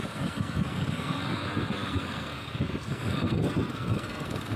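Wind buffeting the microphone in uneven gusts over the steady running of a speedboat's outboard motors.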